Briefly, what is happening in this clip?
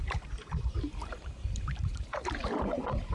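Canoe being paddled: a few slow paddle strokes swishing through the water over a low rumble.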